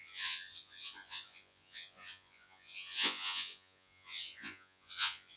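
Hands handling a wet fishing net on mud and dry leaves: irregular short crackling and squelching noises with quiet gaps, loudest about three seconds in.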